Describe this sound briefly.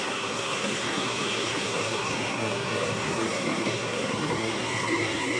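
Rolls-Royce Spey turbofan spooling down after being motored over on its starter, which blows air through the jet pipe to put out a shutdown fire there. Its whine falls slowly in pitch over a steady hum.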